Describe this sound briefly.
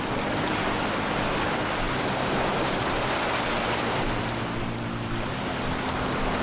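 Rushing whitewater of a river rapid: a steady noise of churning, breaking water.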